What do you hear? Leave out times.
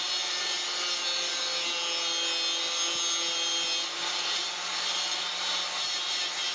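Angle grinder grinding down fresh welds on metal.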